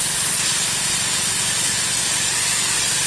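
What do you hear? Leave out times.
Backyard snowmaking gun hissing steadily as it sprays its plume of fine mist.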